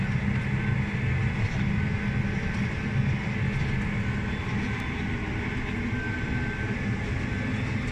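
Claas Axion 960 TerraTrack tractor's six-cylinder diesel engine running steadily under way, a deep drone heard from inside the cab as the tracked tractor crosses a field.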